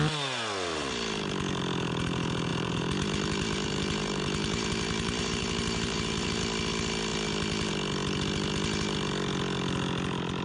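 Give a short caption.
Stihl MS260 Pro two-stroke chainsaw idling.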